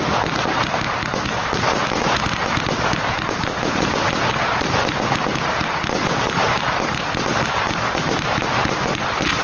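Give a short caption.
A 100-shot firework cake firing rapid shots, each a red mine tail breaking into a silver crossette.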